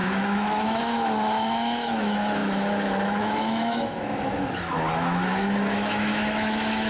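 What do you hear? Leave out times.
BMW M3 E36 drift car's engine held at high revs, rising and falling over and over as the throttle is worked through the slide, with several brief lifts. Its rear tyres spin and squeal against the tarmac underneath.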